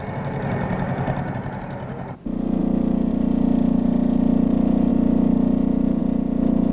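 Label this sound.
motorcycle engine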